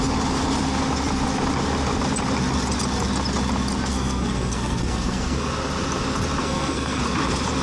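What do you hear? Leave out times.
Miniature crawler dozer's engine running steadily while it works stone.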